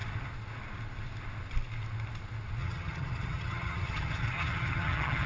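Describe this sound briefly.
Mountain bike descending a dirt trail.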